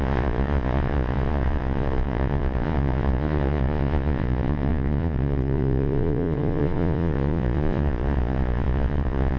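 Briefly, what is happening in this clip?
A 2011 Lotus Elise at speed on a racetrack: a heavy rush of wind and road noise over the microphone, with the car's four-cylinder engine running underneath.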